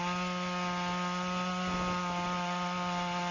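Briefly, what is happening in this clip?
Stihl MS 661 C two-stroke chainsaw cutting through firewood logs.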